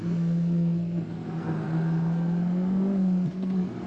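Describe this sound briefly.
Big-turbo, 300+ hp Ford Fiesta ST engine driven hard on track, heard from inside the cabin.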